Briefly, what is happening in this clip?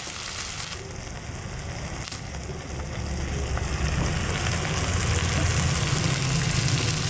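Chopped onions sizzling in hot oil on a flat tawa griddle, stirred and pushed around with a wooden spatula. This is the onions frying, the first stage toward browning them.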